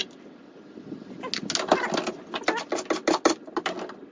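Small wooden blocks clacking and knocking against each other and the workbench as they are handled: a quick, uneven run of wooden knocks starting about one and a half seconds in.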